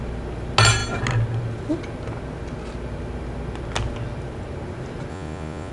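Takeout containers and tableware handled on a table: a sharp clink about half a second in and a lighter click about three and a half seconds in, over a steady low hum.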